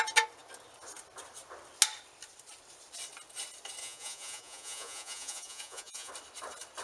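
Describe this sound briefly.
Scattered sharp metallic clicks and clinks of a screwdriver and small screws against an old bench grinder's metal housing and wheel guard as it is taken apart.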